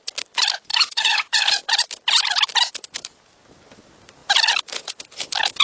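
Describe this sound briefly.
Small knife chopping fresh wild garlic (bear's garlic) stalks: quick, irregular crisp cuts in two runs.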